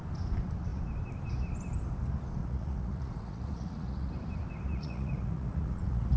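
Small songbirds twittering faintly, with two short trilled phrases and a few thin high notes, over a steady low rumble of wind on the microphone.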